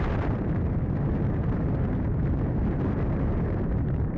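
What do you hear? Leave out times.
Loud, steady rush of airflow buffeting the microphone of a camera mounted on a flying RC glider, its hiss brightening and dulling at times.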